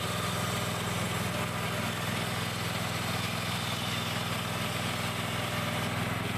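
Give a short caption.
Woodland Mills HM126 bandsaw sawmill running, its gas engine at steady speed while the band blade saws through a log.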